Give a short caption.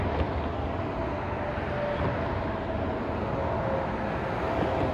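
Interstate highway traffic.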